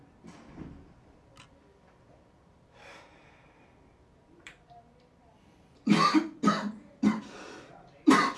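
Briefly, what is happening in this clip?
A young man's harsh coughing fit after inhaling from a vape: a few faint breaths.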